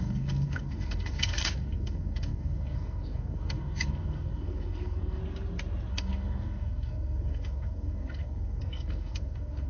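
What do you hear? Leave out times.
Steady low rumble of a car idling, heard from inside the cabin, with scattered small clicks and crunches of a person eating a cookie.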